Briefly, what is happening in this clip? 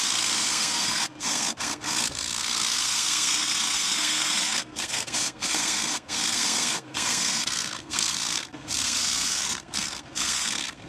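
Bowl gouge cutting a very hard, dry cherry end-grain blank spinning on a wood lathe: a steady rough shearing hiss, broken by many short gaps as the tool eases off the wood, over the lathe motor's hum.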